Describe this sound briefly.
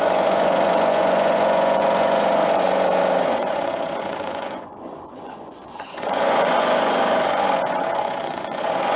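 A small model oscillating two-cylinder steam engine runs fast and steadily, a continuous rapid chuffing with steam hiss.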